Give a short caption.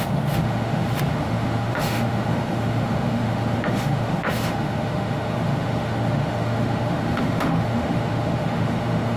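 Chef's knife dicing carrot on a wooden cutting board: scattered sharp knocks of the blade meeting the board.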